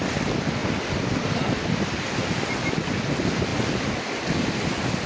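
Steady rush of fast, turbulent river water around a raft, mixed with wind noise on the microphone.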